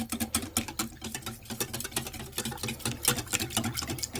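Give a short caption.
Wire balloon whisk beating thin pancake batter in a glass bowl, mixing in melted butter: rapid, irregular clicking of the wires against the glass with wet slapping of the batter.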